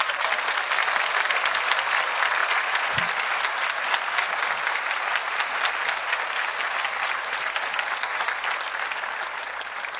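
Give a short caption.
Audience applauding.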